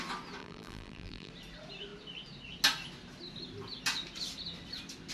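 Small birds chirping. There is a sharp knock about two and a half seconds in and a weaker one a second later, as the roasting gear is handled.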